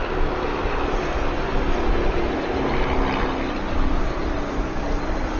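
A small light aircraft passing overhead, its engine a steady drone, with wind rumbling on the microphone.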